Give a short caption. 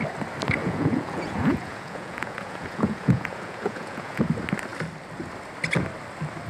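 Heavy tropical-storm rain pouring down on a flooded street, with floodwater sloshing and splashing around wading feet.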